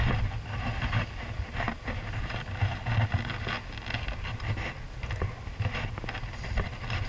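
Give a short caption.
Wind rumbling on an action camera's microphone, with small clicks and rustles from hands working a fly rod and stripping fly line.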